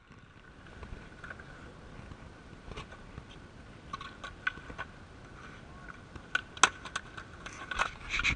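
Skateboard on concrete: wheels rolling, with scattered sharp clacks of the board. Near the end comes a louder grind and clatter as the board slides along a low ledge.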